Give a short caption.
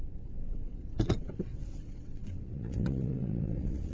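Car on the move.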